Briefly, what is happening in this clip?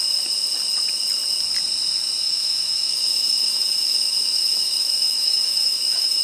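Steady chorus of crickets chirring at several high pitches. A few light metal clicks of tongs against a pot and cup break in.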